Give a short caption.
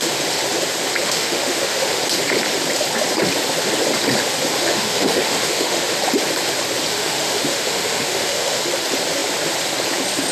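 River water rushing steadily.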